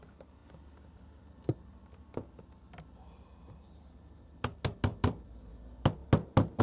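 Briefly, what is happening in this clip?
Glazing mallet tapping uPVC glazing beads into a door panel's frame to seat them.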